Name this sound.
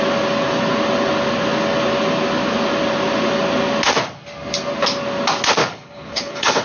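pistol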